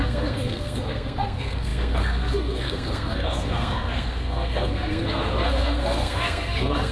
椰油村, Koto island - In the convenience store inside
In the convenience store inside, The island's only modern shops